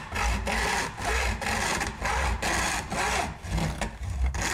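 Hand saw cutting through a plastic gauge pod with steady back-and-forth strokes, about two a second.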